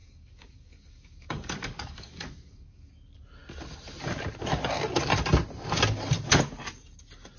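Salvaged car parts being rummaged through in a cardboard box: plastic and metal pieces rustling and clattering against each other. There is a short burst about a second in, then a busier stretch of clatter with a few sharp knocks near the end.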